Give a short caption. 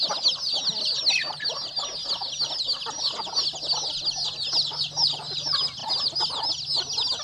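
Many baby chicks peeping at once.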